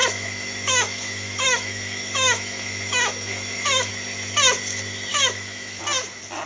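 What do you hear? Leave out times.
Newborn poodle puppy crying.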